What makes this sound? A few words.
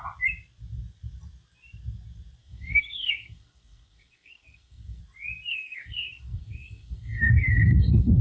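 bird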